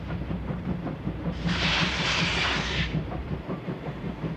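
A distant C58 steam locomotive and its train running, with a steady low rumble. About one and a half seconds in, a burst of hiss starts suddenly, lasts about a second and a half, and stops suddenly.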